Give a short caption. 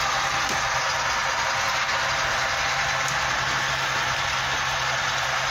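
Model passenger train rolling past on the layout track: a steady rushing rumble with a low hum, slowly fading as the train moves away.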